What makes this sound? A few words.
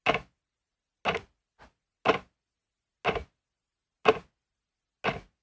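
clock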